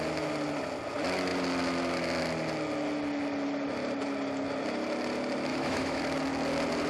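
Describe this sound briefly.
Onboard sound of a Formula Vee racing car's air-cooled Volkswagen flat-four engine running hard, very loud on the camera.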